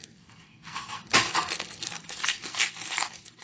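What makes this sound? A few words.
foil wrapper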